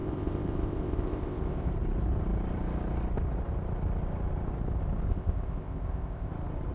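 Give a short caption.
Royal Enfield Bullet 500's single-cylinder engine and exhaust under way.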